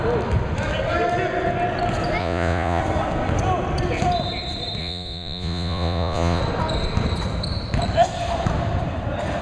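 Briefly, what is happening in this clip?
A basketball bouncing on a hardwood gym floor during play, with players' voices throughout, all carrying the echo of a large hall.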